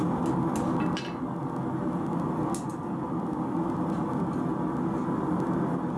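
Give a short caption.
Ball-peen hammer forging hot steel on an anvil.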